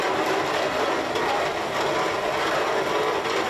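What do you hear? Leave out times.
Steam traction engine driving slowly on gravel: a steady clatter of its gearing and steel wheels, with the gravel crunching under them.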